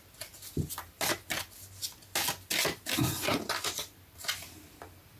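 A deck of oracle cards being shuffled and handled by hand: a run of soft card clicks and flicks, busiest about two and a half to three and a half seconds in, then dying away.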